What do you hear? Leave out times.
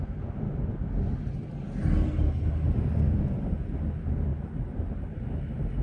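Low engine and tyre rumble inside the cabin of a moving car.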